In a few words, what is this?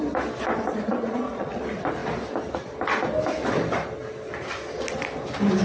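clicks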